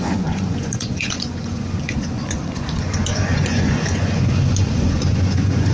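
Several cats eating dry kibble off a stone floor, crunching and chewing in irregular, scattered crunches. The sharpest crunch comes about half a second in.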